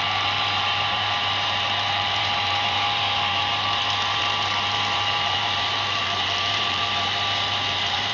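Model freight train rolling past on its track: a steady whirr of the wagons' metal wheels running on the rails, with a faint high motor whine.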